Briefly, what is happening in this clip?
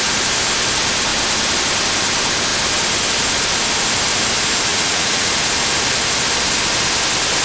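A single steady, high-pitched 10565 Hz sine-wave test tone, held unchanged, as used for testing speakers or shaking water and dust out of them.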